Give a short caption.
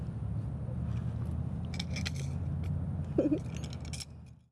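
Metal bangles jangling in scattered clicks as the hands wave, over a low steady rumble.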